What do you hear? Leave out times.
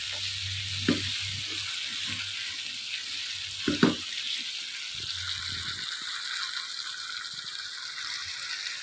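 Diced potatoes and green peas sizzling in hot oil and masala in a nonstick wok as they are fried and stirred with a spatula. There is a steady hiss.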